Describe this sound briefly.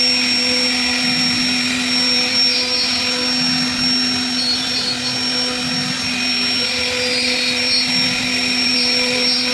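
CNC router spindle running at speed while its small straight bit cuts engraved grooves into a wooden door panel: a steady high whine over a steady hum and the noise of the cut.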